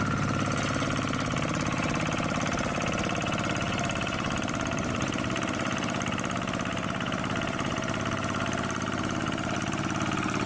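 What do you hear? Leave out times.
Kubota RT140 Plus hand tractor's single-cylinder diesel engine running steadily under load while tilling mud, with a thin high whine running over the engine note.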